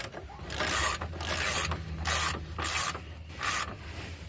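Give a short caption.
Socket ratchet clicking in a string of short, uneven strokes as it runs down the front lower control arm bolts.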